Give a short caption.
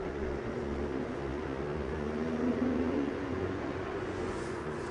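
Steady rumble and engine drone of a passenger train behind a PL42AC diesel locomotive moving away down the line.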